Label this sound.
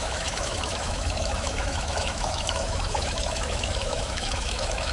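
water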